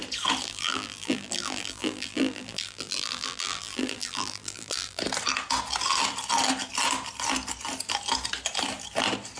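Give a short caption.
Hard clear ice being bitten and chewed close to the microphone.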